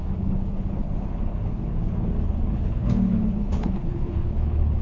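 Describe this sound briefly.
A city bus's engine running as it drives along, heard from inside the cabin, its note rising and falling with the road speed, with a few sharp clicks and rattles from the bus body.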